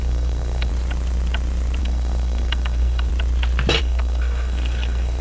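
Light, irregular metallic clicks and taps from small parts being handled on a Hermle grandfather clock movement, with one sharper click about three and a half seconds in, over a steady low hum.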